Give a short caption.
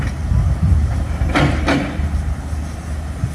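Railway sounds around a standing narrow-gauge steam locomotive: a steady low rumble with about a dozen irregular sharp clanks and knocks.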